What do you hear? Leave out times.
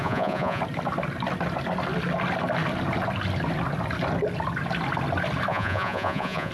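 Water running from a hose over a paintbrush and hands, splashing into a plastic basin as the soap is rinsed out of the bristles.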